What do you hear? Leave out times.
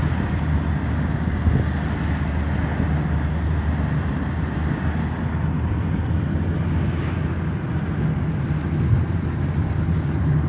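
Car cabin interior while driving: steady engine hum under road and wind noise.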